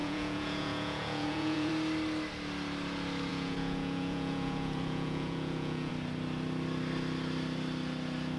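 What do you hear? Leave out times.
A mud bog truck's engine revs hard under load, pushing through a mud pit. Its pitch climbs and drops in repeated short surges.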